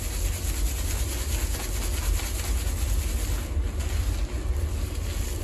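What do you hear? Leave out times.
Fingers scrubbing a shampoo-lathered scalp: continuous wet rubbing of hands through foamy hair, over a steady low rumble.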